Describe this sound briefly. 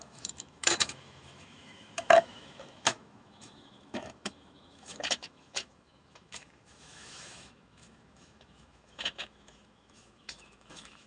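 Plant pots and plants being handled and set down: scattered knocks and clatter at irregular intervals.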